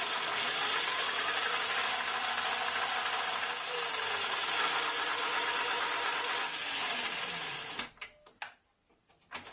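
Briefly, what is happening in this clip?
EMCO metal lathe running under its VFD-driven motor on a test run: a steady mechanical running sound of motor and headstock.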